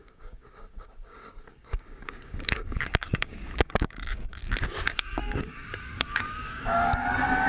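Metal clinks and knocks from carabiners and harness gear, then, about a second before the end, a zipline trolley's pulleys begin to whine on the steel cable, the whine rising slowly in pitch as the rider picks up speed.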